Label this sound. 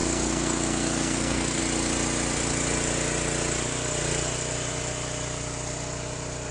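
engine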